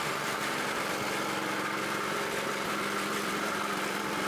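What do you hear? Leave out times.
The single-cylinder engine of a 1920 Briggs & Stratton Flyer's motor wheel running steadily at an even pitch as the buckboard drives off.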